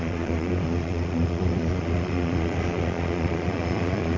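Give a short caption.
TEM18V diesel shunting locomotive's engine running steadily with a low drone as it brings a rake of passenger coaches along the platform.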